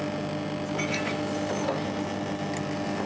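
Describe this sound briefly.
A knife filleting a sea bream on a wooden cutting board: a few soft clicks and scrapes of blade on bone and board.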